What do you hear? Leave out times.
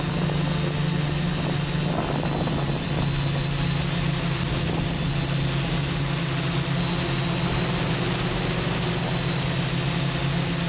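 Eight 880kv brushless motors turning 10x4.7 slow-fly propellers on a 3D-printed octocopter in steady flight, heard from the camera on board: an even low propeller hum with a steady high whine above it.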